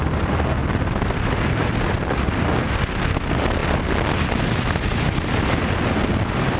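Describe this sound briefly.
Steady wind buffeting on a motorcycle-mounted camera's microphone, over the low drone of a BMW F 800 GS's parallel-twin engine at a steady cruise.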